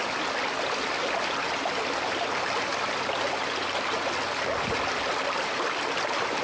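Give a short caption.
A shallow creek's water running steadily over stones, a continuous babbling rush.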